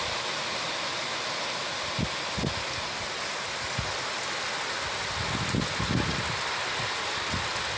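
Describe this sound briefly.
Heavy rain falling steadily in an even hiss, with scattered short low thumps and rumbles.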